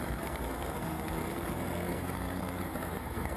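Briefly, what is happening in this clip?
In-cabin sound of a Factory Stock Chevrolet Monte Carlo dirt-track race car at speed. The engine note rises and falls in long sweeps, revving up and backing off around the track over a rough, steady rumble.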